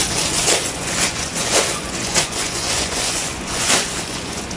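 Thin plastic packaging bag crinkling and crackling in irregular bursts as a t-shirt is pulled out of it.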